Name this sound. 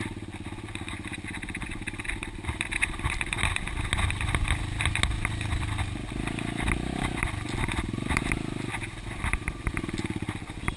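motorcycle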